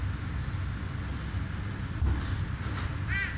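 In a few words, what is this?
rumble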